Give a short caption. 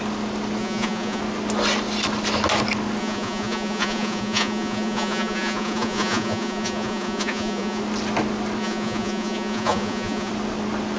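Scattered light clicks and taps as sauce-coated chicken pieces are moved from a wok onto a plate.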